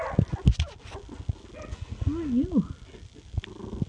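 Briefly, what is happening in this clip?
Young puppies whimpering and squeaking in short, scattered cries.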